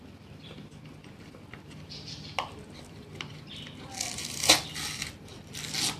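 Cat lapping milk from a glass jar: scattered soft wet clicks, with louder crackly bursts about three and a half to four and a half seconds in and again near the end.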